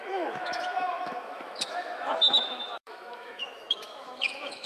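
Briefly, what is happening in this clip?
Basketball game sound in a large gym hall: the ball bouncing on the hardwood court in short sharp knocks, under a voice talking almost throughout.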